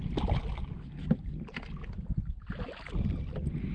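Wind rumbling on the microphone, with scattered knocks and splashes as a hooked channel catfish is brought to the boat and lifted aboard by hand.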